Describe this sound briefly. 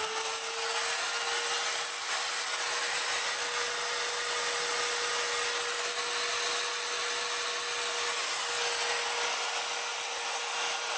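A DIY CNC router's spindle spins up.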